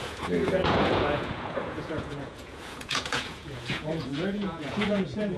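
A single .22LR rimfire rifle shot about half a second in, its report dying away briefly. Two sharp clicks follow a couple of seconds later, then low voices talk near the end.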